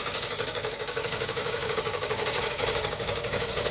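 Small carburetted petrol engine of a homemade generator, belt-driving an induction motor used as the alternator, running steadily with a rapid, even beat under a 1-kilowatt electric heater load.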